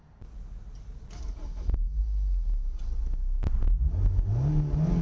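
Honda S2000's four-cylinder engine and exhaust, a low rumble that grows louder, then a rev that climbs and falls back over about a second and a half near the end.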